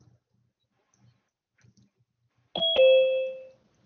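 A two-note chime, a ding-dong falling in pitch, struck about three quarters of the way through and ringing out for under a second.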